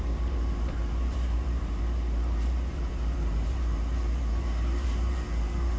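A steady low rumble with a faint, even hum running under it.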